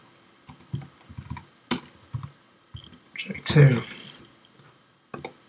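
Computer keyboard typing: scattered single key clicks at an irregular pace. A short vocal sound, like a murmured "um", comes about three and a half seconds in.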